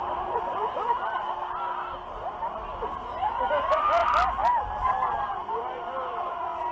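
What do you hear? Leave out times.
Spinsanity half-pipe spinning ride starting up and swinging, heard from a camera riding on it. A low wind rumble on the microphone grows as it gathers speed, over a steady hum.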